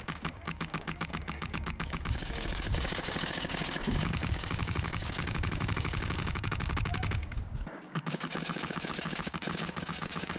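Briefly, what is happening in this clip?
Airsoft gun firing on full auto.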